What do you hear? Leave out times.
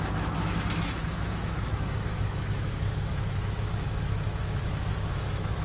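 Engine of an Ag-Chem fertilizer spreader idling steadily.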